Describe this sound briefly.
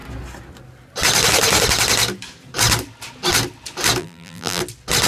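Airsoft rifle firing.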